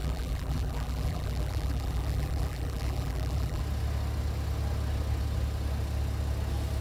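Engine of a tourist road train running steadily at low speed, a constant low drone heard from on board.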